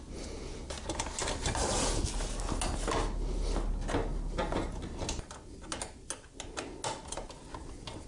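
Irregular small clicks and rattles of hands fitting a nut and lock washer into the bracket of a plastic rear mudguard.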